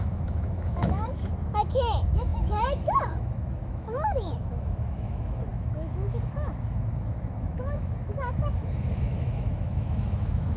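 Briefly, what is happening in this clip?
Young children's voices: scattered short calls, squeals and babble without clear words, over a low steady outdoor rumble.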